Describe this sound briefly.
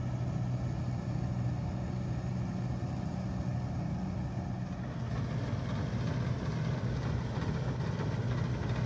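New Holland Clayson S1540 combine harvester running steadily while cutting and threshing winter barley.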